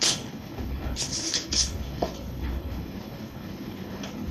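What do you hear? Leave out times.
Spring-loaded desoldering pump (solder sucker) firing as solder is drawn off the flyback transformer's pins: three loud sharp snaps of the released plunger, with clusters of smaller clicks and rattles in between as the pump is cocked and handled.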